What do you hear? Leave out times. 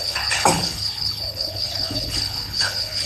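A steady, high-pitched insect trill throughout.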